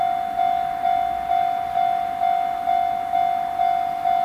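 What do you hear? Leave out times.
Railway level crossing warning bell ringing with a steady repeating ding.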